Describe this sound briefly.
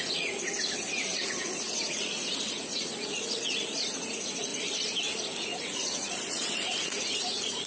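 Small birds chirping and twittering continually, with rapid trills of repeated notes and short falling calls, over a faint steady outdoor hum and a thin steady high tone.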